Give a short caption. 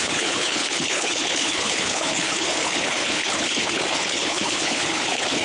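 Small waterfall splashing steadily over mossy stones.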